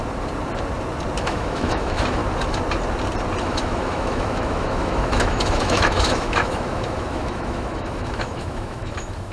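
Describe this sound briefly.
Motorhome driving, heard from inside the cab: a steady engine and tyre rumble.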